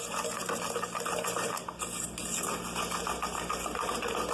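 A utensil beating egg and sugar in a stainless steel pot, with quick, irregular scraping and clicking against the metal.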